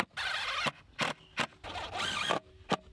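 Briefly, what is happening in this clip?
Cordless drill-driver fastening metal conduit clips to a wooden raised-bed frame: several short bursts of motor whir that rise and fall in pitch, with sharp clicks between them.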